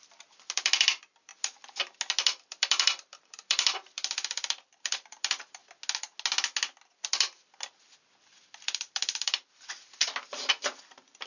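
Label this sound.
chisel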